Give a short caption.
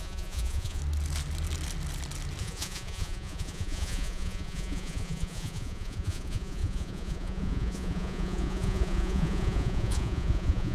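Portable gas stove burning under a pot of noodles simmering in water: a steady low rumble with scattered crackles and pops.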